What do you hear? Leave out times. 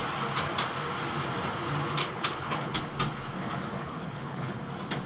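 Trackless road tourist train running at walking pace: a steady low engine drone with irregular clicks and rattles from the open wagons.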